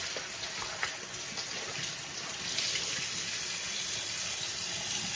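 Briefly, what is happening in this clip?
Water running from a tap into a sink while a cloth rag is washed by hand, with small splashes and knocks.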